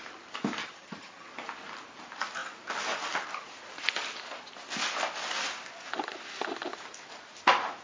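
Tissue paper and toy packaging rustling and crinkling in short irregular bursts as toys are taken out of a box, with a sharper rustle near the end.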